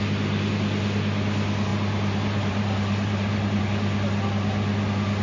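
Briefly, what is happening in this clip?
Truck-mounted borewell drilling rig running steadily with a deep, unchanging drone, while compressed air blows water and slurry up out of the bore with a rushing hiss. The bore has struck so much water under pressure that drilling cannot go on.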